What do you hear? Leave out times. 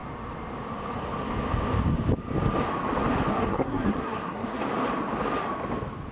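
A Hanshin 5500-series electric commuter train approaches along the track.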